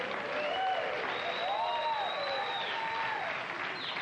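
Studio audience applauding a punchline, with voices rising and falling over the clapping.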